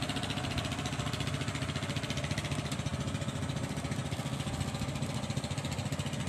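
A boat engine idling steadily, with a rapid, even pulse.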